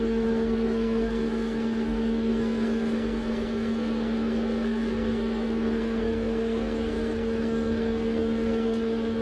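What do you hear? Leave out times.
DEVE hydraulic elevator travelling up: a steady hum from the hydraulic pump.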